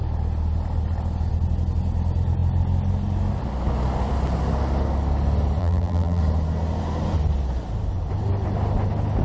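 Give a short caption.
Volkswagen Beetle's air-cooled flat-four engine running as the car drives along, heard from inside the car, its engine note shifting several times as it changes speed.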